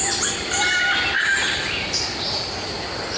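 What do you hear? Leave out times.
Many songbirds chirping and whistling at once, short calls and quick pitch sweeps overlapping throughout.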